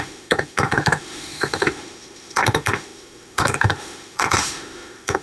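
Computer keyboard typing in short bursts of quick keystrokes, about once a second, with brief pauses between the bursts.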